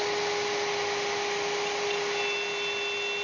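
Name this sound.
router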